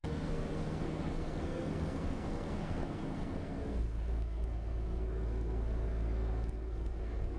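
DAF DB250 double-decker bus under way, its engine and road rumble heard from inside the lower deck. The sound starts abruptly a moment in, and about three and a half seconds in it turns into a heavier, deeper rumble with less of the engine's higher tone.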